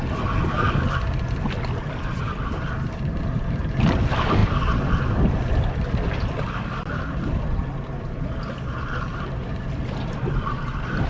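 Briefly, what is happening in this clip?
Wind buffeting the microphone over the wash of water against the hull of a drifting boat.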